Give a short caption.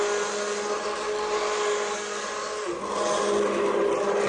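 Hand-held immersion (stick) blender running in a pot of cooked soup, puréeing it with a steady motor whine.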